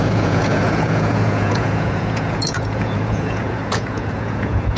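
The noise of a passing car on the road fades away, leaving quiet roadside ambience with a steady low hum and a few light clicks, a double one about midway.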